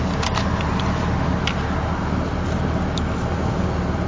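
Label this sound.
truck engine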